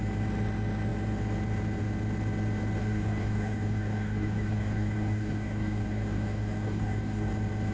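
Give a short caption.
Helicopter in flight heard from inside the cabin: a steady low rotor and engine drone with constant high whining tones above it, unchanging throughout.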